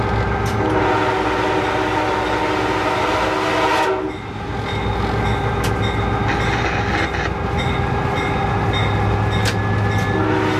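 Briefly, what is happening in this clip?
Locomotive horn sounding inside the cab.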